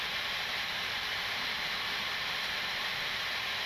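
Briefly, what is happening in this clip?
Steady rushing hiss of air and running systems inside a Boeing 737 cockpit, holding at an even level.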